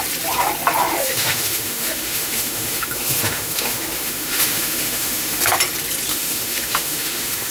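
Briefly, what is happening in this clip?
Kitchen tap running steadily onto dishes in a stainless steel sink as they are rinsed by hand.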